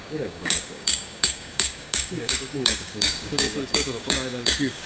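A hammer driving a tent stake into the ground: about a dozen sharp, ringing strikes at an even pace of roughly three a second, stopping shortly before the end.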